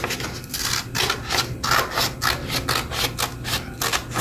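Scissors cutting through a sheet of paper along a fold line: a series of short, crisp snips, one or two a second.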